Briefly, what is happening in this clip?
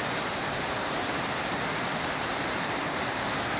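Waterfall and whitewater cascade on a mountain river: a loud, steady rush of falling water that holds an even level throughout.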